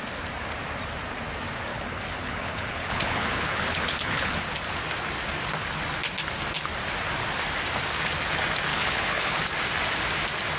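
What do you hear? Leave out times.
Steady hiss of rain with sharp crackles and pops from a burning log fire.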